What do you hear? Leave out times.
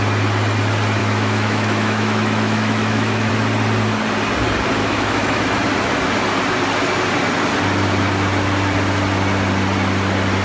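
Engine of a 2016 Porsche 911 Turbo S, a twin-turbo flat-six tuned to about 730 hp, running on a chassis dynamometer. It holds steady speeds that step up and down.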